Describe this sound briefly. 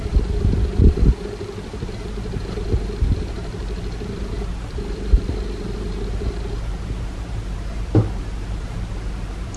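Kitchen handling noises around a nonstick frying pan of sausage slices and onion on the stove: irregular knocks and clatters over a low rumble.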